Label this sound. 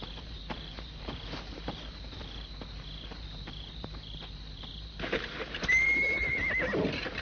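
horse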